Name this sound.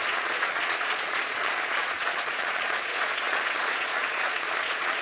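audience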